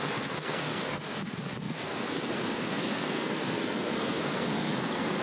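Sea surf washing onto a sandy beach, mixed with wind buffeting the microphone: a steady, loud rush with no break.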